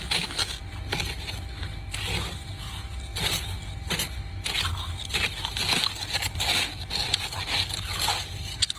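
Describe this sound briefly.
Freezer frost being scraped: a continuous gritty crunching scrape made of many small crackles, as the ice crystals break loose.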